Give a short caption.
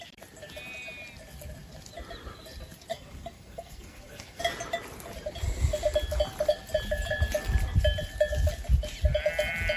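A grazing flock of sheep bleating now and then.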